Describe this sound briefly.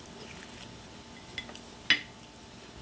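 Close-miked chewing and biting of a crisp Gyeongju ten-won bread, with scattered sharp crunches and mouth clicks. A steady low hum runs underneath.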